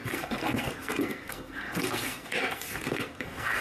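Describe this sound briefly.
A cardboard parcel being opened by hand.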